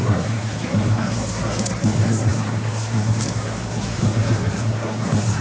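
Indistinct murmur of voices over a steady low hum.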